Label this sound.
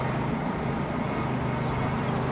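background noise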